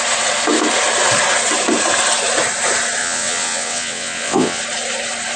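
Chicken and vegetables sizzling as they fry down in a pressure cooker pot while being stirred with a spatula, with a few light clicks of the spatula against the pot, the sharpest about four and a half seconds in.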